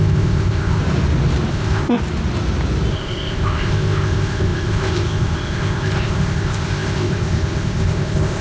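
Steady low rumbling background noise. About a third of the way in comes one brief sharp sound that falls quickly in pitch, the loudest moment.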